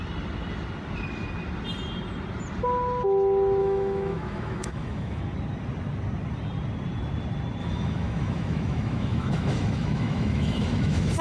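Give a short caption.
JR 205 series electric commuter train approaching and running past.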